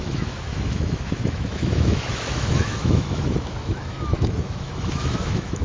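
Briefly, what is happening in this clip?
Wind buffeting the microphone in a loud, uneven rumble, over the wash of small waves on a pebble shore.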